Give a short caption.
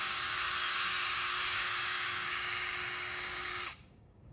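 Dekton M21-CS08BL 21 V cordless chainsaw running with no load, its electric motor and chain whirring.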